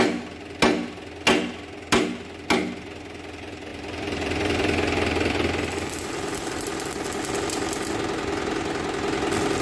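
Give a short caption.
Electric arc welding on a steel tractor cage wheel: a steady crackling hiss over a low electrical hum.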